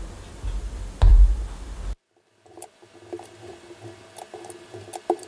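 Hands pressing chapati dough down onto a countertop with a dull thump, then a plastic dough scraper cutting through the dough and tapping on the countertop in a run of small irregular clicks.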